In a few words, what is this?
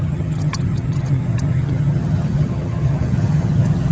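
engine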